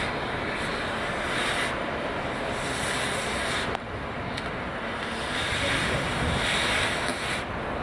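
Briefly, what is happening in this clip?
Gas cutting torch hissing steadily as it burns through rusted fixings to free a steam locomotive's ash pan.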